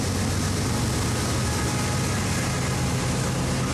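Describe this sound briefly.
Manifest freight train passing close by.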